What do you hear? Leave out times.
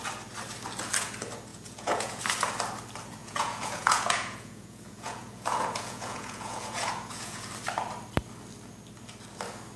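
A cardboard toilet-paper tube and a kitten's paws knocking, tapping and scuffing irregularly on a tile floor as the kitten wrestles and bats at the tube, over a steady low hum.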